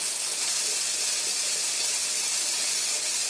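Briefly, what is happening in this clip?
Drilling fluid gushing and spraying out of a horizontal directional drilling bore around a PVC pipe being pulled back through it: a steady rushing noise, with a machine running underneath.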